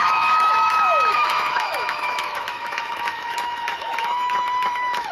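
Stadium crowd applauding and cheering right as a marching band's show ends. Long high cheers or whistles hold steady, then slide down in pitch, and the whole noise gradually dies away.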